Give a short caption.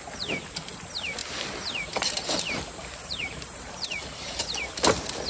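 Tent fabric and poles being handled while a tent is pitched.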